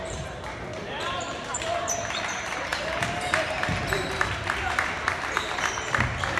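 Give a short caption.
Gymnasium crowd and players calling and shouting during a basketball game, with a basketball bouncing on the hardwood floor, all echoing in a large hall.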